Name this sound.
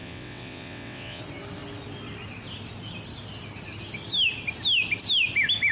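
northern cardinal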